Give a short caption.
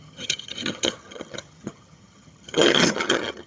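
Handling noises: about a dozen short bursts of scraping and rubbing as a Tomica die-cast toy car is turned and pushed about on a tabletop, some of them a quick rattle of little ticks like small plastic wheels rolling.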